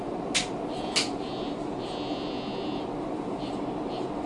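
Electric commuter train creeping forward along the platform to correct a stop that fell short of its marked position, over a steady low running noise. Two short sharp sounds come in the first second or so, and a brief high whine about two seconds in.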